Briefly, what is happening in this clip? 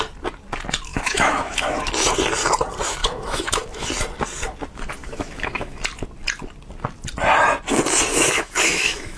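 Close-miked ASMR eating sounds: biting and chewing octopus tentacles and rice-stuffed squid, with a dense run of mouth clicks.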